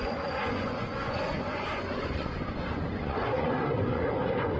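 F-16 fighter jet's single engine heard as it flies past on landing approach with gear down: loud, steady jet noise, with a high whine that slowly falls in pitch.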